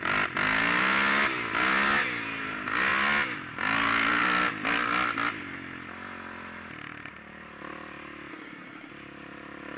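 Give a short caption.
Side-by-side UTV engine revving hard over sand dunes, its pitch climbing and dropping again and again as the throttle is worked. Bursts of rushing noise come and go.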